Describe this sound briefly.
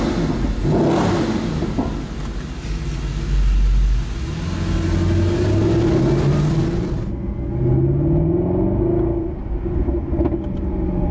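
Mercedes-Benz SLS AMG's 6.2-litre V8 heard from inside the cabin, accelerating and easing off, its pitch climbing and falling several times through the gears.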